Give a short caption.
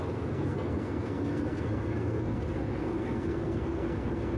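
Inside a moving transit bus: the engine and drivetrain run steadily over low road rumble, with a whine whose pitch steps up and down a few times as the bus speeds up and slows.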